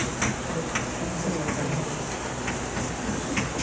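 Chalk writing on a blackboard: irregular sharp taps and short scratches as the strokes go down, the two loudest in the first half-second.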